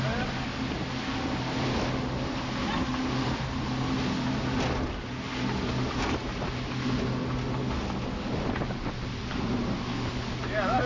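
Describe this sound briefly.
Twin Mercury Verado 350 outboard engines running at speed while the boat is put through turns: a steady engine hum under rushing water from the hull and wake, with wind buffeting the microphone.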